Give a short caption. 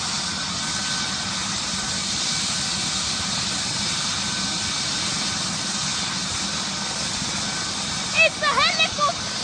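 Red MD 902 Explorer air-ambulance helicopter running on the ground with its main rotor turning: a steady turbine whine and rush.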